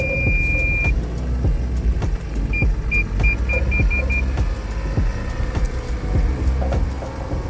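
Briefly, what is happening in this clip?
Toyota Land Cruiser 300 creeping through a full-lock U-turn in crawl control with turn assist, heard from inside the cabin as a steady low rumble with scattered clicks. Over it the parking-sensor warning sounds.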